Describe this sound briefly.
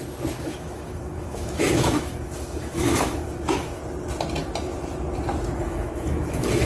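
Handling noise at a workbench: irregular knocks and clatters as tools, hoses and small objects are picked up and set down, over a steady low hum.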